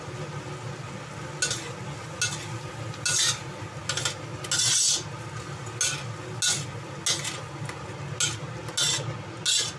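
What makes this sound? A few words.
wok stirring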